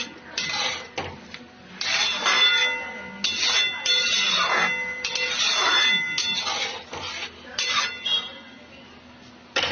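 Metal spatula scraping and knocking against the sides of a metal kadai in irregular strokes, with a ringing clink, while stirring a thick chickpea curry.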